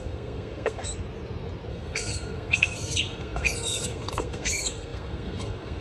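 Newborn macaque giving a run of short, high-pitched squeals with quick up-and-down pitch sweeps, lasting about three seconds from one and a half seconds in, with a couple of sharp clicks before.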